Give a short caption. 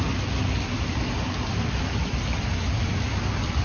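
Steady outdoor background noise: a soft even hiss with wind buffeting the microphone in a low rumble.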